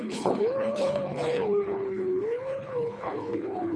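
Young cat meowing in one long, drawn-out, wavering cry whose pitch rises and falls, lasting about two and a half seconds.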